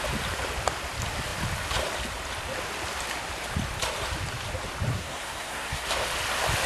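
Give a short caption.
Small waves washing in the shallows at the shore, with wind buffeting the microphone as an uneven low rumble.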